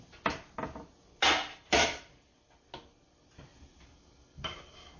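A metal sheet pan with a wire rack set down on a stone countertop: a few light clinks, then two sharp metallic clatters about half a second apart. Near the end, a softer clink of a metal utensil against the pot.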